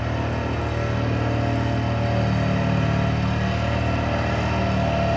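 Diesel engine of a tracked drilling rig running steadily under load, a low hum that swells slightly about two and a half seconds in.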